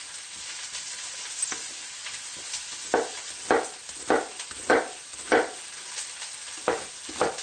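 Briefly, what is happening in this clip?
Chef knife chopping a red onion on a bamboo cutting board: a few scattered knocks.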